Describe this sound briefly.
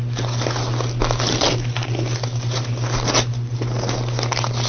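Paper drawings being torn up and crumpled by hand.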